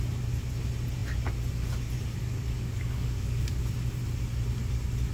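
Steady low hum of running machine-shop equipment, with a couple of faint light clicks.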